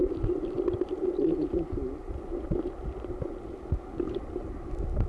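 Muffled stream water heard through a microphone held underwater: a steady low drone, with scattered knocks and clicks as hands and a net grope among the rocks for fish.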